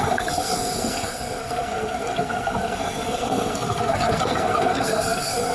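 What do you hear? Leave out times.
Scuba divers breathing through demand regulators underwater.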